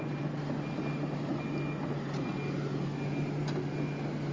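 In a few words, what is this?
excavator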